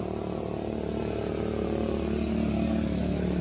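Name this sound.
vehicle engine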